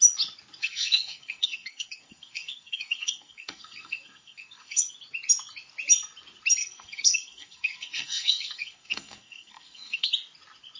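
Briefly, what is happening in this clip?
A group of European goldfinches chattering and twittering together in a dense, continuous run of quick notes.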